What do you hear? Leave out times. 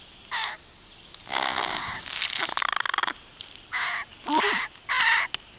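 American crows cawing: a string of separate caws of varying length.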